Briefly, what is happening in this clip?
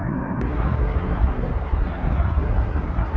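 AH-64 Apache military helicopters flying past at a distance: a steady low noise of rotors and turbine engines.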